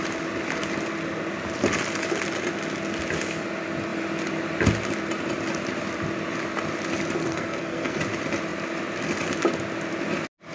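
Wooden rolling pin rolled back and forth over whole coriander seeds in a plastic bag: a continuous crackle of seeds splitting in two and plastic crinkling, with occasional sharper cracks. A faint steady hum runs underneath, and the sound cuts out briefly near the end.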